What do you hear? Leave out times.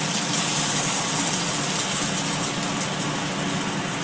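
Two eggs sizzling steadily as they fry on a hot flat-top griddle, over a steady low hum.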